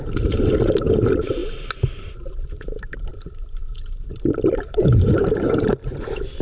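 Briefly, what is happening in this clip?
Scuba diver breathing through a regulator underwater.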